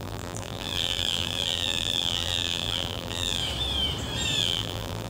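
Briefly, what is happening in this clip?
A songbird singing.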